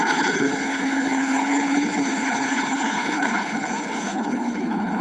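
Drag race car's engine at full throttle during a pass, heard from a camera mounted on the car: a loud, steady engine note that edges slightly higher a second or two in, with wind rush over it.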